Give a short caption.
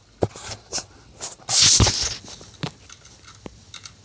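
Rustling and scraping handling noise with scattered clicks.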